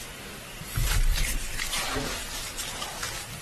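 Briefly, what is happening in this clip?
Trading cards and their packaging being handled on a tabletop.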